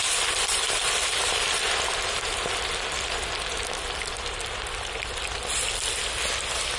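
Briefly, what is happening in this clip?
Batter-coated ivy gourd pieces deep-frying in hot oil in an iron kadai.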